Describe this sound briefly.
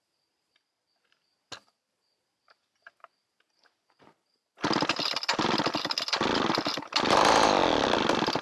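Homelite XL-12 chainsaw's two-stroke engine, run with no muffler, being cold-started.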